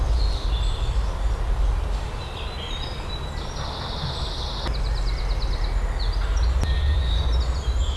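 Woodland birds singing, with scattered chirps and a fast trill about three and a half seconds in, over a steady low rumble.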